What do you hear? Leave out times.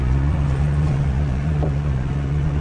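Four-cylinder 200Tdi turbodiesel of a 1995 Land Rover Discovery running steadily while driving, heard from inside the cab, with a low drone and road noise.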